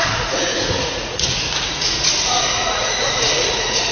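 Indistinct chatter of spectators echoing around a large gymnasium hall, with a couple of sharp knocks, the clearest about a third of the way in.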